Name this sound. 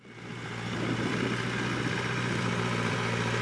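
tractor engine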